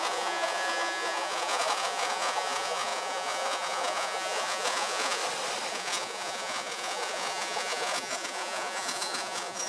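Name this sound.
train horn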